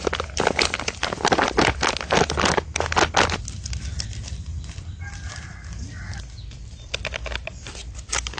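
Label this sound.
packet rustling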